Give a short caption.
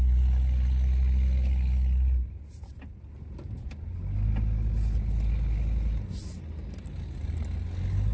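A 2003 Dodge Ram 2500 pickup's engine and drivetrain heard from inside the cab while plowing snow.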